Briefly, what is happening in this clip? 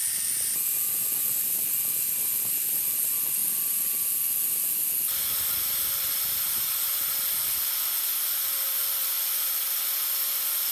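Power-driven rotary wire cup brush spinning against rusty steel scissors, scouring the rust off. A steady high hiss runs over the steady whine of the tool's motor.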